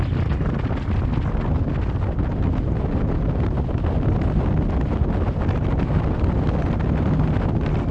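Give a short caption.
Steady wind noise on the microphone over the low rumble of the 26-foot Cheetah Wildcat deck boat running at speed, easing from about 65 mph to about 40 mph.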